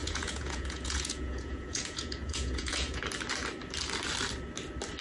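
Small clear plastic jewelry bag handled and opened by hand: faint crinkling with many small irregular clicks.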